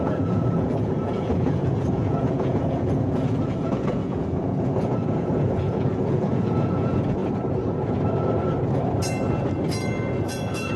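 Small park train's open passenger car rolling along the track: a steady rumble of wheels on rail with some clickety-clack, and a faint high tone coming and going. A few sharp clicks with short high squeals come near the end.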